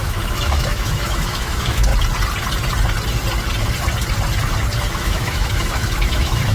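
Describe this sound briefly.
Aquarium water trickling steadily, with a low rumble underneath.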